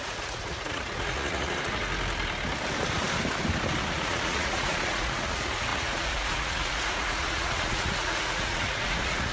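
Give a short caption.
Vehicle wading through a shallow river: water rushing and splashing against the tyres and body over the engine's steady low drone.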